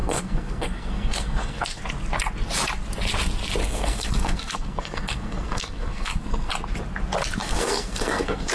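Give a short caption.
Close-miked eating: biting into and chewing meat-stuffed chili peppers, with crunches at irregular intervals and a few louder bites scattered through.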